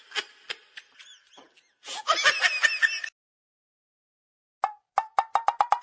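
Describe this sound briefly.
Laughter in three loud bouts of rhythmic pulses, each cutting off abruptly into dead silence.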